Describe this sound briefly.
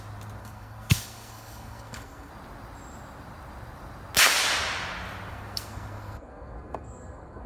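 Savage 64 .22 LR semi-automatic rifle shots.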